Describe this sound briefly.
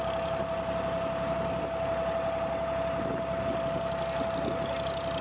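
Abra ferry's inboard diesel engine running steadily under way.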